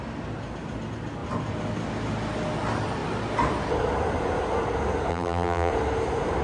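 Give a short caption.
Inside a Toei 10-300 series train car.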